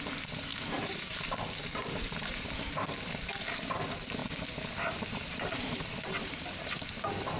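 Spatula stirring and turning macaroni in a frying pan, with irregular scrapes and taps against the pan over a steady sizzle of the macaroni reheating in butter.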